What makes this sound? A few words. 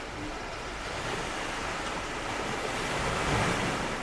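ocean waves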